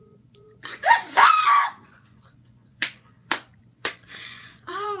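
Two faint phone beeps as the call ends, then young women shrieking with laughter. Three sharp hand claps follow, and near the end a wavering, drawn-out vocal whoop.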